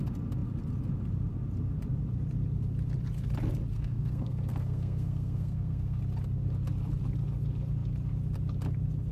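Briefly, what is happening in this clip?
Cabin sound of a 1993 Toyota MR2 turbo on the move: its mid-mounted 2.0 L 3S-GTE four-cylinder and the tyre and road rumble make a steady low drone.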